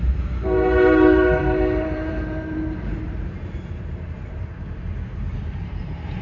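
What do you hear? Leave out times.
Diesel locomotive's multi-note air horn sounding two blasts.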